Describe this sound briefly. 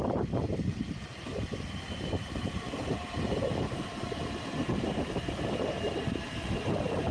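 Taiwan Railways TEMU2000 Puyuma tilting electric train running past on the track, a continuous rumble of wheels on rail with irregular clacks over the joints.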